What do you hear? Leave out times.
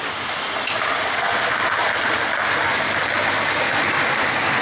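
Fishing reel being wound in: a soft hissing whirr with small irregular clicks.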